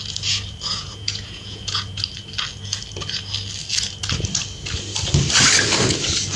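A puppy biting and licking at an ice cream in a wafer cone, a run of small crunching and wet chewing sounds, with a louder run of crunches about five and a half seconds in.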